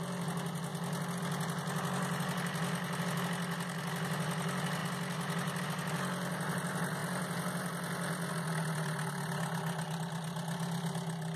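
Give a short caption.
Mercury Gnat 4 hp outboard motor running steadily at idle, its lower unit in a test barrel of water.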